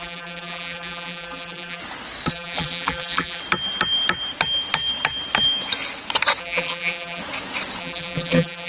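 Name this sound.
chisel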